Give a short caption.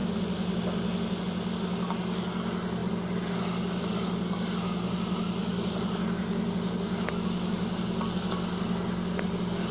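A steady, unchanging hum from some machine runs throughout, the loudest thing heard. Over it come a faint frying sizzle and a few light clicks of a wooden spatula against an aluminium pressure cooker as jackfruit pieces in masala are stirred.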